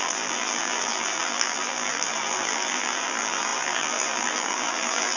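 Water running steadily into a bathtub as a wet West Highland white terrier is bathed, a constant even rush with no breaks.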